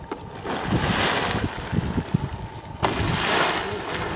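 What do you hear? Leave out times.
Firehole Spring's hot-spring pool surging and splashing as large gas bubbles burst at its surface.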